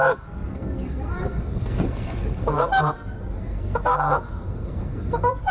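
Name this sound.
goose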